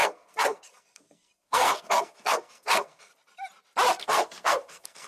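Dogs barking in quick, sharp barks, excited and eager to chase the RC airplane. The barks pause briefly about a second in, then resume in rapid runs.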